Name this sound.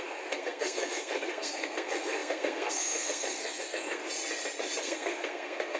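passenger train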